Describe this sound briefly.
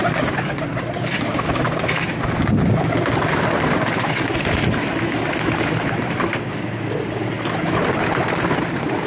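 A flock of domestic pigeons cooing in an enclosed loft, with a few sharp wing flaps as birds take off.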